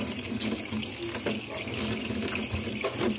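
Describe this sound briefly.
Tap water running and splashing onto guso seaweed in a plastic colander as it is rinsed, with frequent small knocks and splashes from handling.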